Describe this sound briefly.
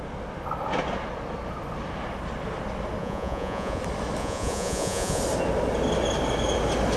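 GE Silverliner IV electric multiple-unit commuter train pulling into a station.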